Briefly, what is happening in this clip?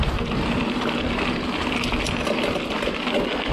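Mountain bike ridden along a dirt singletrack, a steady noise of tyres on the trail with frequent small rattles and knocks from the bike over rough ground, over an irregular low rumble.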